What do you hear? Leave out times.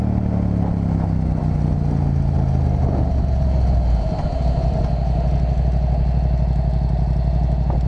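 Yamaha MT-07's 689 cc parallel-twin engine heard from the rider's seat under way.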